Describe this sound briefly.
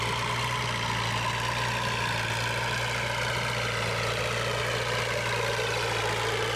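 Antique farm tractor engine running steadily with a deep, even hum.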